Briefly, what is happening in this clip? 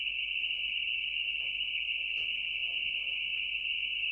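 A steady, high-pitched hiss that runs unbroken, with a few faint clicks now and then.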